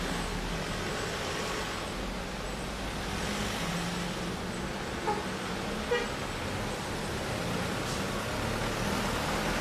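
Heavy trucks and cars climbing a steep mountain road in slow traffic, their engines working hard on the grade. Two short horn toots come about a second apart near the middle.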